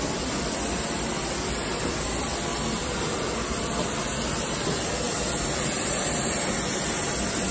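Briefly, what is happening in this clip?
Steady, even rushing noise of a parked airliner's turbines.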